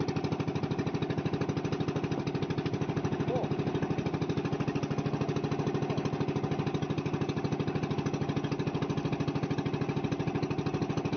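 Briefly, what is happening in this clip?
Small fishing boat's engine running with a fast, even knock.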